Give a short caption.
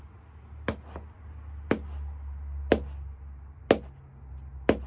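A hornstone biface being worked by hand, stone on stone.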